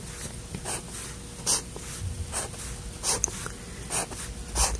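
Pencil on paper: faint, short scratching strokes, about two a second, as drawn circles are crossed off one by one with a pencil.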